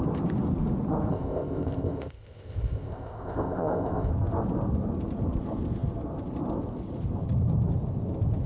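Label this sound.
thunder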